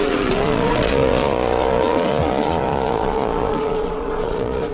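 A Corvette's V8 engine held at high revs through a burnout, with the tyres squealing. The engine note climbs about a second in, holds steady, then drops off near the end.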